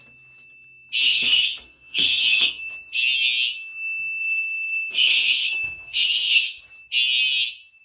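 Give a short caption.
Simplex TrueAlert fire alarm horns sounding the temporal-three evacuation pattern.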